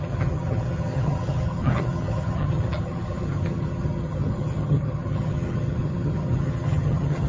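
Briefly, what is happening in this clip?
JCB 3DX backhoe loader's diesel engine running steadily under working load as the backhoe digs and loads earth.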